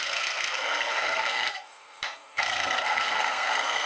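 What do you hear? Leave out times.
Turning tool cutting a spinning wooden handle blank on a wood lathe, a steady scraping hiss of shavings coming off.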